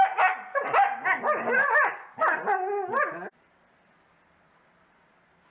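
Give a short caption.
Wolfdogs whining and yipping in play: a short whine, a longer falling whine.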